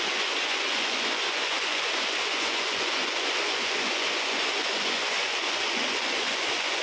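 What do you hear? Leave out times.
Heavy rain falling steadily on the leaves of trees: an even hiss that does not let up.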